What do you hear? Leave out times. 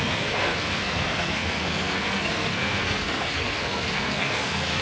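Duck pieces deep-frying in hot oil in a wok: a steady, even sizzle.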